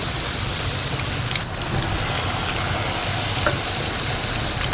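Battered trevally fillets sizzling in hot shallow oil in a frying pan: a steady crackling hiss that dips briefly about one and a half seconds in.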